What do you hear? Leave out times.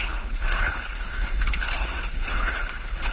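Rowing eight at racing pace: oars clunking in their oarlocks and sliding seats rolling, repeating with every stroke, over water rushing along the hull and a steady low rumble.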